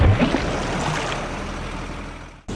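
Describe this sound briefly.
A low vehicle engine sound running steadily, its pitch stepping up and back down in short revs several times, with sharp clicks scattered through.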